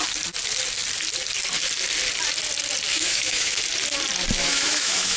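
Breadcrumb-coated lobster chunks sizzling in butter and oil in a nonstick frying pan, with the scrape and stir of a plastic spatula turning them over. A brief dull thump near the end.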